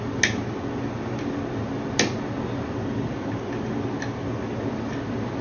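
Small metallic clicks from single-pin picking a Lockwood pin-tumbler cylinder: a hook pick lifting pins against a tension wrench. Two sharp clicks come about a second and three quarters apart, with a few fainter ticks later, over a steady low hum.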